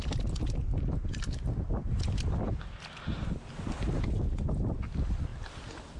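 Strong wind buffeting the microphone, a heavy low rumble, with scattered short clicks and knocks from handling.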